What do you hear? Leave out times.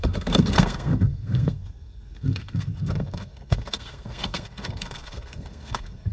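Hands working plastic door trim and wiring behind a car's interior door panel: irregular plastic clicks, taps and rustling as a thin wire is pulled through.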